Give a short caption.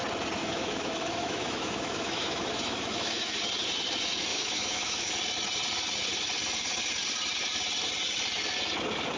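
Homemade circular saw ripping a teak log lengthwise.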